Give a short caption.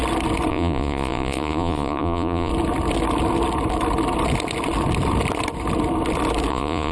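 2010 Specialized Stumpjumper Comp mountain bike running fast down a dry dirt and rock trail: tyres crunching over the ground and the bike rattling and clattering over bumps, over a steady rush of riding noise.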